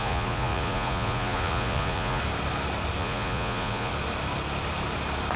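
A single sharp crack of a cricket bat hitting the ball near the end, over a steady low background hum.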